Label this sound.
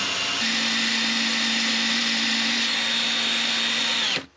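cordless drill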